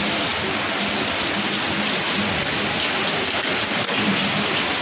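Steady hiss of noise, with a few short sharp clicks and ticks about three to four seconds in.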